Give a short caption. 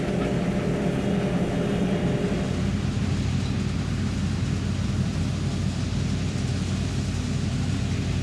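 New Holland TC5.90 combine harvester running under load while harvesting barley, heard from inside the cab as a steady engine and machinery drone.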